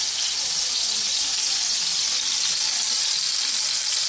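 Halved tomatoes topped with garlic sizzling steadily in a frying pan, with a single clink of a utensil against cookware near the end.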